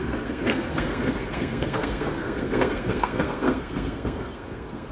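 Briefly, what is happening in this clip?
Konstal 805Na two-car tram set passing on street track.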